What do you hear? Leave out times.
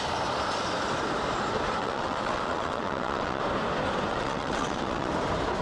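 Freight cars of a long mixed freight train rolling past at close range: a steady rumble with the clickety-clack of wheels over the rails.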